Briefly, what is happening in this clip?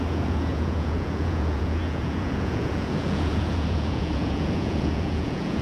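Whitewater rapids rushing and churning around an inflatable raft, a steady loud roar of water. For the first part, wind buffets the microphone with a low rumble.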